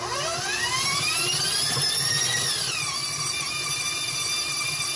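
Electric tilt-head stand mixer starting up to cream butter and sugar. Its motor whine climbs in pitch for about two and a half seconds, then drops to a lower, steady whine about three seconds in.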